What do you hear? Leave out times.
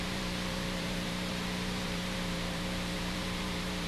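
Steady hiss with a constant electrical hum, unchanging throughout with no other sound: the noise floor of a poor-quality videotape recording.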